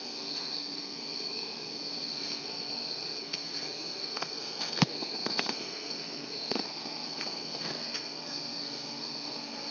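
Crickets chirping in a steady high trill, with a sharp click about five seconds in and a few fainter clicks.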